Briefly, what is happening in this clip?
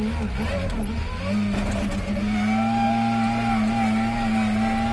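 Wheel loader's diesel engine running under load while pushing snow.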